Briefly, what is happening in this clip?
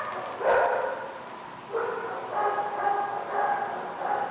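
Small dogs barking and yipping while play-fighting.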